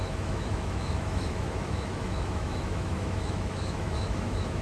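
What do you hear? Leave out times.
Crickets chirping.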